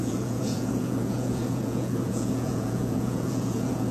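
A steady low hum that holds even throughout, with faint soft ticks now and then.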